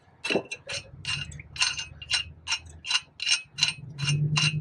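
Steel lug nuts being spun off the wheel studs of a minivan's front hub by hand: a run of light metallic ticks, about two to three a second.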